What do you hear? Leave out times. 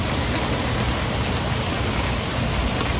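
Heavy rain falling steadily on a paved street and lawns, a constant hiss flecked with the ticks of individual drops.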